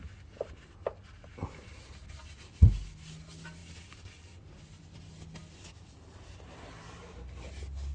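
A cloth rag rubbing and wiping oil off a car's steel oil pan, with a few light knocks early on and a single loud thump about three seconds in.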